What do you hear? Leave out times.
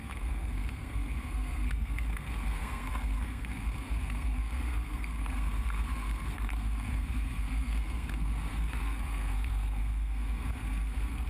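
Wind rushing over the microphone of a hang glider in flight, a steady heavy rumble with a hiss of airflow above it.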